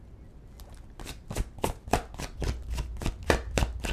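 A tarot deck being shuffled by hand: a quick run of short card snaps, a few a second, starting about a second in.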